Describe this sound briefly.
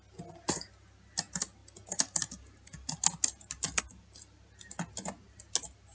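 Typing on a computer keyboard: irregular key clicks, some in quick runs of several keys, with short pauses between.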